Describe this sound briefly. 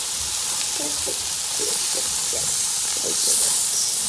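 Beef burger patties sizzling on a hot ridged grill plate.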